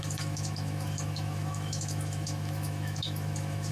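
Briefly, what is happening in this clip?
Steady low hum of an aquarium pump with water trickling, dotted with scattered small clicks and drips.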